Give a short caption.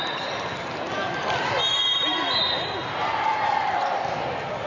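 Large indoor volleyball hall: players and spectators talking over one another, volleyballs being struck and bouncing now and then, and a few short high squeaks of shoes on the court, all with the echo of the big room.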